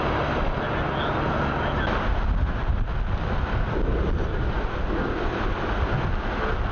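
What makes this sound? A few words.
siren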